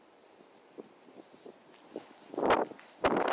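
Light, scattered footsteps on a hard rooftop surface, then a loud rush of noise in the last half-second.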